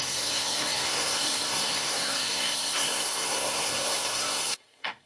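Table saw running and ripping a softwood board along the fence: a loud, steady blade noise over a motor hum. It cuts off abruptly near the end, followed by two short knocks.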